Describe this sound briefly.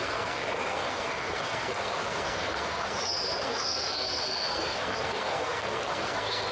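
Steady rush of flowing water.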